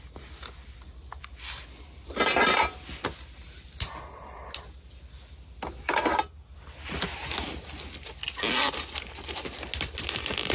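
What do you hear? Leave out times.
Plastic food packaging (film wrapping around a plastic tray) being torn open and crinkled by hand. The rustling is irregular, with a few sharp, louder crackles or knocks among it.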